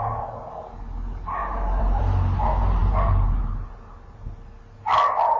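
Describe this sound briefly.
A dog barking in three bursts.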